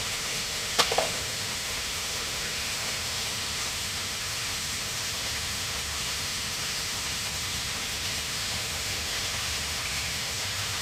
Berkeley - stream /2/ above the Woodbridge trail running into a Strawberry creek - Berkeley - stream above the Woodbridge trail running into a Strawberry creek
stream narrowed into a tube underneath a trail.. I threw small stones in it to hear a sound of them rolling down the tube